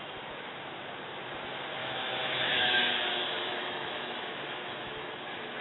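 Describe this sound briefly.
Steady street-traffic noise.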